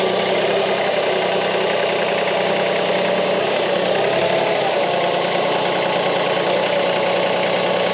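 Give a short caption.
Branson 2515H compact tractor's diesel engine running steadily under hydraulic load, its note rising and dipping slightly again and again as the front-loader bucket works to shake dirt off a pulled-up tree's root ball.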